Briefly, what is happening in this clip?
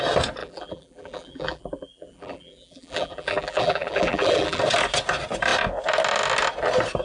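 Pliers working at a toy wheel on its plastic axle to pry it off: irregular scraping, creaking and clicking of plastic.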